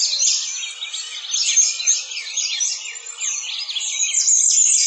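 A dense chorus of many birds chirping and singing at once, quick high chirps and trills overlapping without a break.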